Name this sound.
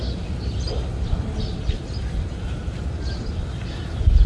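outdoor ambience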